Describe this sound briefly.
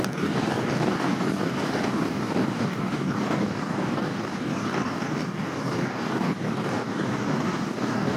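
Royal Enfield Continental GT 650's 648 cc parallel-twin engine running steadily while the bike rides along, mixed with wind rushing over the microphone.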